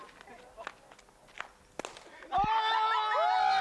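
A single sharp crack of a cricket bat striking the ball about halfway through, then several people shouting "Oh! Oh!" in excitement.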